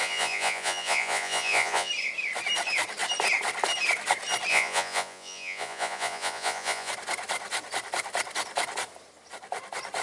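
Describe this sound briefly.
A few soft clicks.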